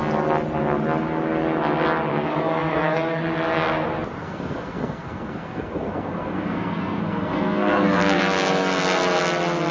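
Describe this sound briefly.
Formation of single-engine propeller aerobatic planes droning overhead, the pitch of their engines sweeping up and down as they pass.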